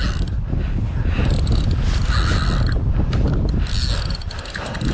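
Spinning reel being cranked in against a hooked salmon, its mechanism clicking as the line is wound, with the angler panting heavily from the fight.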